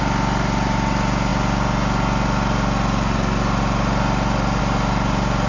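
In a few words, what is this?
generator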